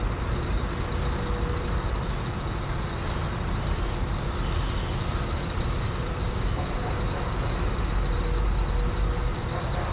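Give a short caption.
Heavy diesel engines of an excavator and Shacman dump trucks running steadily at a low rumble while the excavator loads gravel into a truck.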